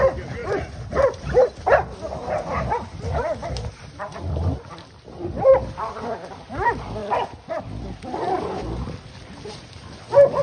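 Hunting dogs barking and a wild hog squealing in a string of short, repeated calls as the dogs catch and hold the hog in the brush.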